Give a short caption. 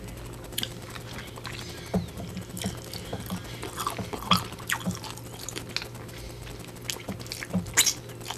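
Close-miked eating of boiled crab meat: chewing and wet mouth sounds, with many short, sharp clicks and crackles scattered irregularly throughout. A faint steady low hum sits underneath.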